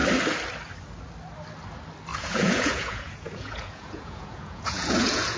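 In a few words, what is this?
water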